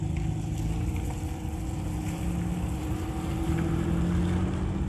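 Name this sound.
engine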